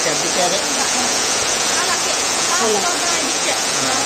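A steady, loud rushing noise, with people's voices talking faintly underneath it.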